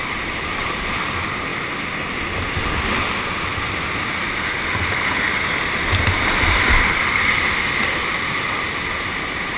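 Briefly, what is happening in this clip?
Rushing river water, a steady noise.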